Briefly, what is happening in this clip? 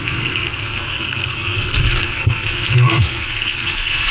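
Riding noise of a mountain bike rolling along a dirt trail.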